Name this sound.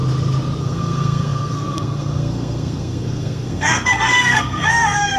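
rooster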